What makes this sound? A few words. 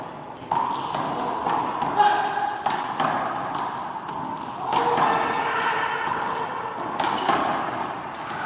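handball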